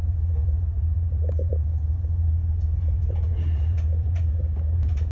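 Steady low engine rumble, with a few light clicks and knocks on top.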